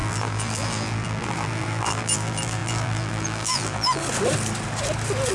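Puppies whimpering, with a few short high-pitched yips in the second half, over a steady low hum.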